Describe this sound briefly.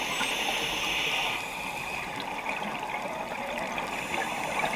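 Scuba diver breathing through a regulator underwater.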